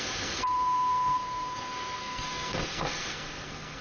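Television static hiss with a steady high beep tone, like a test-tone bleep, lasting about two seconds, followed by two short clicks near the end as the hiss dies away.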